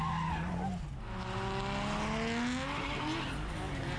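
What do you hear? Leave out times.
BMW E46 325i's straight-six engine revving hard through a drift, its pitch rising and falling continually, with tyres squealing.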